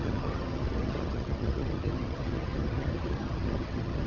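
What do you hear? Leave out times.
Yurikamome rubber-tyred automated train running on its concrete guideway.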